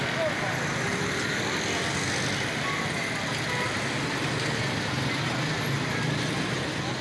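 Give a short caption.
Busy street traffic: motorcycles, auto-rickshaws and cars running, with a steady low engine drone throughout.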